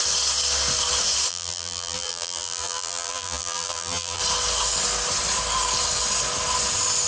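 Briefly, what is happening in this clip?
StarQ W3 electric pressure washer running steadily, its jet of water hissing against a brick, with a steady motor whine underneath.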